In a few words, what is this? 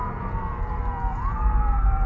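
siren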